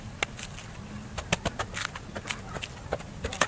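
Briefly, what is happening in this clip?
Machete chopping the husk off a coconut: a string of irregular sharp chops as the blade bites into the fibrous husk.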